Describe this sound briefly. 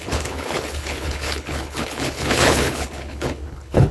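Plastic diaper packs and plastic-backed adult diapers crinkling as they are handled and stacked, in several rustling bursts.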